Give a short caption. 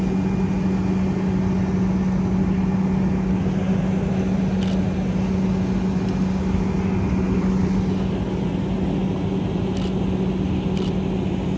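A fire engine's engine runs steadily to drive its pump for the hose line, a constant drone with a strong even hum. A few short sharp pops come through it at scattered moments.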